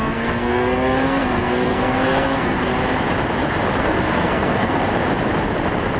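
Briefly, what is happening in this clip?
Sport motorcycle engine accelerating hard through the gears.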